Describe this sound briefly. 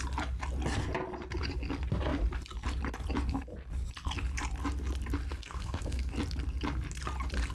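Close-miked wet chewing and mouth sounds of a person eating spicy stir-fried pork with rice, with chopsticks and a spoon clicking against a stainless steel rice bowl.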